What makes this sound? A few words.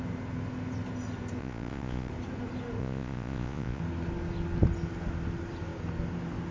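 machine hum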